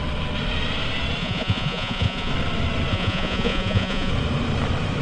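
Quadcopter drone propellers whining: several steady tones drift slowly in pitch together, over a low fluttering rumble of wind on the microphone.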